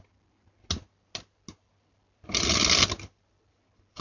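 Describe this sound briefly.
A deck of playing cards being handled.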